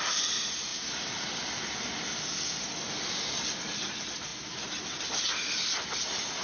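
High-pressure water jet from a power sprayer of the kind used for spraying mango trees, hissing steadily as it blasts chicken droppings off a slatted bamboo floor.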